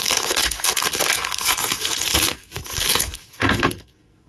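Trading card pack wrapper being torn open and crumpled by hand: a dense crinkling for about two and a half seconds, then a couple of shorter rustles. The sound drops out completely for about half a second near the end.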